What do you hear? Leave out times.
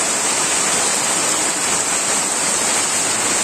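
Heavy rain pouring down on corrugated tin roofs and a waterlogged yard, with runoff streaming off the roof edges: a loud, steady hiss without a break.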